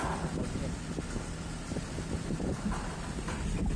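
Small pickup truck's engine running with a steady low rumble, with a few short knocks and rattles over it.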